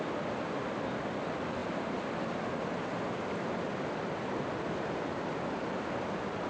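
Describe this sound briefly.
River rapids rushing steadily: a continuous, even noise of churning whitewater.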